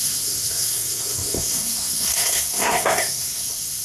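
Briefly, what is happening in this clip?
Kitchen tap running into a sink with a steady hiss, while glass canning jars clink and knock as they are lifted out of hot water and set down. There are a few clinks early.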